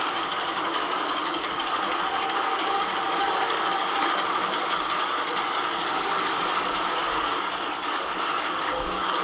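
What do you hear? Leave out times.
Longarm quilting machine running and stitching through a quilt, a steady, fast mechanical rattle of the needle.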